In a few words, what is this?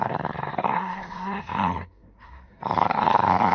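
dog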